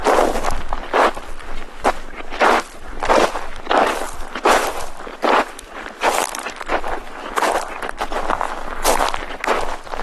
Farm north of Nablus, desert
project trans4m Orchestra